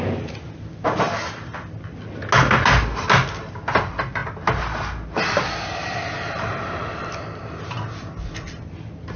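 Trading-card packaging being handled on a table: a cluster of sharp clicks and knocks about two and a half seconds in, then softer rustling.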